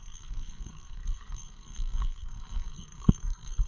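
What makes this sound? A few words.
wind noise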